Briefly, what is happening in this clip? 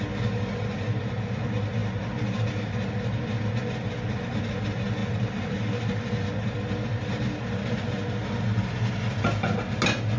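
Steady low mechanical hum at the stove while a pan of carrot and corn cooks.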